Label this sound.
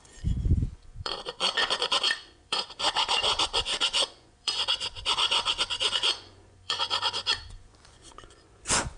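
hand file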